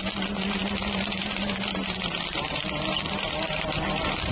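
Wood bonfire crackling and popping in a dense, steady run of small snaps. A low steady hum sits under it and fades out about halfway through.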